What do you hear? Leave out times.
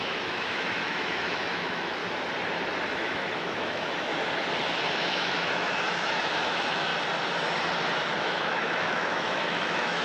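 Airliner engines running loudly, a dense steady noise.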